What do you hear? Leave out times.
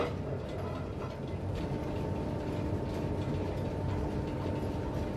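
Metal lathe running under power, its gears clattering steadily over a hum.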